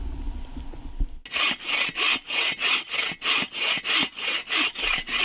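A folding bow saw cutting into the trunk of a big dead tree, in steady back-and-forth strokes of about three a second. The sawing starts abruptly about one and a half seconds in.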